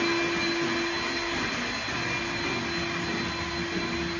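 Electric mixer running steadily while beating egg whites to stiff peaks: a constant, even motor whir.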